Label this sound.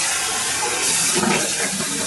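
running water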